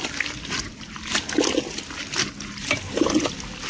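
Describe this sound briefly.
A hand squelching and slopping through wet chopped green leaves mixed with water in a pot, kneading homemade pig feed, in irregular wet squishes.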